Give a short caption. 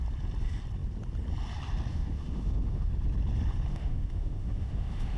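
Wind buffeting the camera microphone: a steady, dense low rumble.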